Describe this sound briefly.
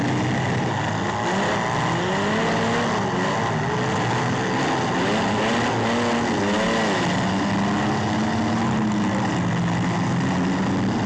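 Engines of several demolition derby trucks, vans and SUVs revving together, their pitch rising and falling again and again as they drive and ram about the pit.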